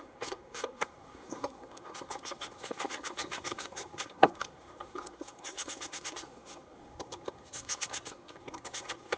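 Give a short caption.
Socket ratchet clicking in quick runs as the intake manifold bolts are run down, in several bursts with short pauses between them.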